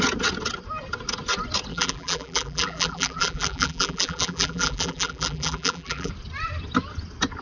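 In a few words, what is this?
ratchet wrench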